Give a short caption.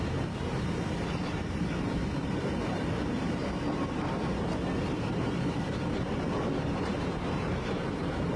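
Knox & Kane steam locomotive #58 running, heard from inside its cab: a steady, loud running noise with no breaks.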